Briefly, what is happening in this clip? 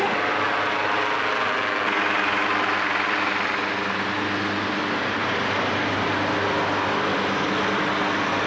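Police helicopter hovering low overhead.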